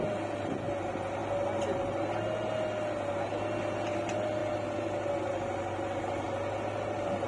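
Diesel engines of a JCB 3DX backhoe loader and a tractor running steadily while the backhoe loads soil, with a steady whine that wavers slightly in pitch.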